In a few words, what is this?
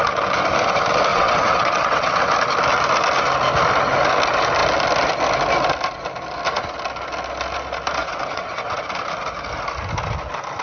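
toy car wheels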